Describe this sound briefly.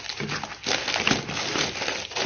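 Clear plastic gift wrapping crinkling in irregular crackles as it is handled around a small container.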